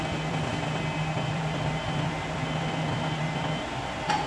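Belt-driven pillar drill press running with a steady hum as its bit bores into a camphor-wood log. Near the end come a few sharp metallic knocks with a ringing tone.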